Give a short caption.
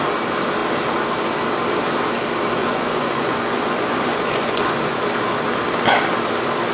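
Steady faint hiss of room tone.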